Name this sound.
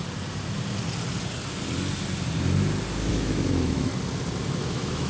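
car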